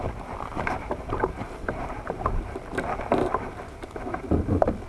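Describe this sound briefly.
Rubbing and rumbling noise on the small onboard camera's microphone, with wind and scattered irregular knocks; no motor tone is heard.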